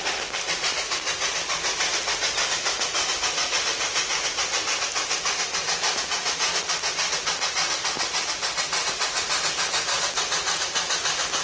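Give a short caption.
Steam locomotive 14A, a narrow-gauge NA class 2-6-2T tank engine, approaching under steam: its exhaust beats come up out of a steady hiss of rain and settle into a rapid, even chuffing that grows steadily louder. A few sharp drips or clicks sound early on.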